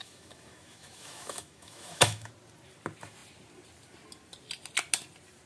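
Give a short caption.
Small bristle cleaning brush scrubbing over a laptop keyboard.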